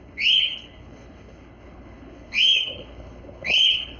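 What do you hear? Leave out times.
A male whiteface cockatiel gives four short, loud calls.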